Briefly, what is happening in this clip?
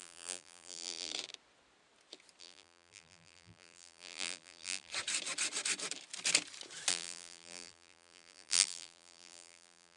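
Red-handled folding camp saw cutting through a thin wooden sapling in several bouts of quick back-and-forth strokes, with quiet pauses between them.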